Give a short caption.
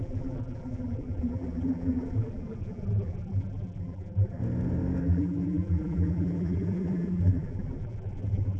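Snowmobile engine running under way, its pitch rising and falling over and over as the throttle is opened and eased along the trail.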